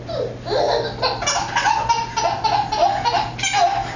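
Baby laughing in a quick run of short, even belly-laugh pulses, starting about a second in and stopping near the end.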